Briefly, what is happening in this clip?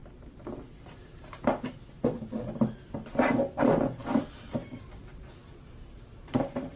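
Segmented wooden staves of rosewood, rengas and maple knocking and clacking against each other and the wooden tabletop as they are handled and fitted together into a ring. The knocks come in irregular clusters.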